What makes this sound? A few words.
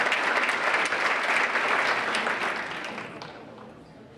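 audience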